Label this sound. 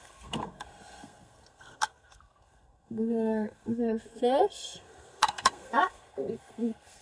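human voice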